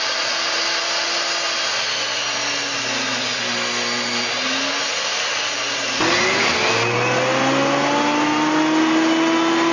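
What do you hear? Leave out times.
Power tools cutting aromatic red cedar boards in several edited-together runs: a benchtop table saw, a benchtop jointer and a sliding miter saw.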